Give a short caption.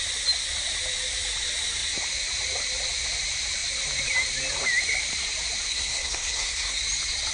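Forest ambience: a steady high-pitched insect drone, with short chirping calls scattered through it.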